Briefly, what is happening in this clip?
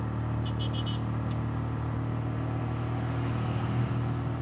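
Motorcycle engine running at a steady cruising speed, with constant road and wind noise.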